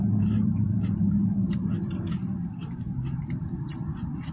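Close-up eating sounds: chewing with irregular wet mouth clicks and smacks, several a second, over a steady low hum.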